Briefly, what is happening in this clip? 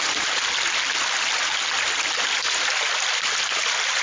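Shallow creek water running over rocks in a steady rush.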